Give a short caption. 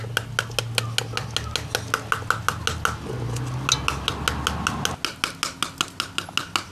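A spoon rapping the rind of a halved pomegranate to knock the seeds out into a metal pot.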